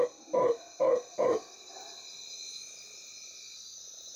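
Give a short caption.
A man imitating a howler monkey's roar.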